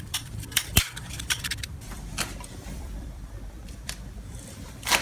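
Hand-held ratchet pipe cutter for plastic water pipe (XL/PB pipe) closing on the pipe: two sharp loud clicks a fraction of a second apart about half a second in, then lighter scattered clicks and a brief rasping snap near the end.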